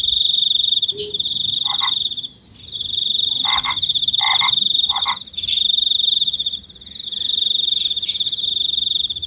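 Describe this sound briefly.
A chorus of frogs calling.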